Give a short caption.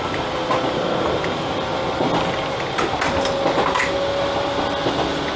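Enshu Railway 1000-series electric train running, heard from the driver's cab: a motor whine rising slowly in pitch as it gains speed, with scattered sharp clacks of the wheels over the track.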